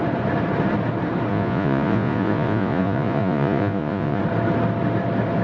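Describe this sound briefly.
Steady road and engine noise inside a moving car's cabin at highway speed.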